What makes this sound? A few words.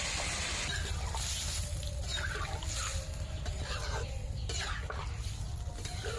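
cooking pan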